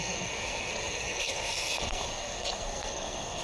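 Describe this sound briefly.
Steady high-pitched chorus of insects.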